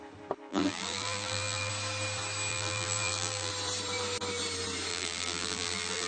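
Table saw switched on with a click about half a second in; the motor spins up to speed and then runs steadily while a pine board is fed over the low blade, cutting a groove along it.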